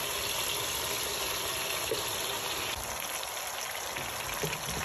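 Marinated chicken pieces sizzling as they go into hot oil with softened tomatoes in a frying pan: a steady hiss that eases slightly about three seconds in.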